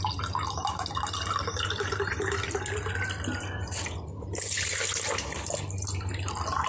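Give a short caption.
Water poured from a drinking glass into a stainless steel pot, splashing and trickling.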